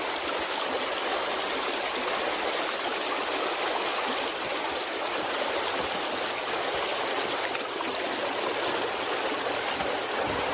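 Waterfall sound: a steady, even rush of falling water with no pitch to it, cutting off abruptly at the very end.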